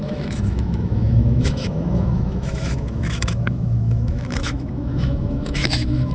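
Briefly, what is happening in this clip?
Low steady rumble with scattered sharp clicks and scrapes, the sound of a handheld camera being moved about close under a car.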